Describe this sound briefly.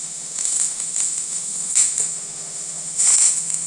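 Marinated chicken breasts sizzling faintly on an electric grill.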